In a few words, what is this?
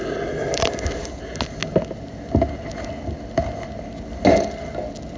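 air rifle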